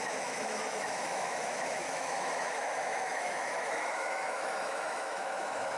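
RC model trucks driving: a steady whirring hiss from their small electric drive motors and gearboxes, with a faint whine that rises and falls in the middle.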